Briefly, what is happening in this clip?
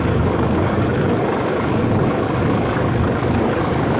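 Diesel train heard from an open carriage window while under way.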